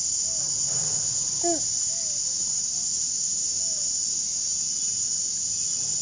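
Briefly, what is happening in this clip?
Insects chirring steadily at a high pitch, faint.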